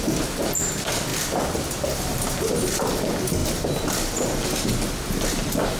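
Footsteps of hard-soled shoes and boots on a polished stone floor as several people walk past in a line: an irregular run of sharp clacks, about two a second.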